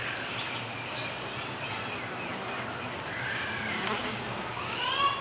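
Honeybee colony humming steadily inside a hollow cavity, with a few short chirping calls near the end.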